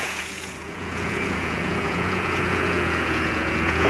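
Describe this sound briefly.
Caterpillar 325L excavator's diesel engine running under hydraulic load, its pitch shifting as the arm works.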